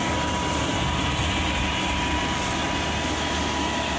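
Electric inflation blower running steadily, keeping an inflatable movie screen filled with air: an even, unchanging hum and rush of air.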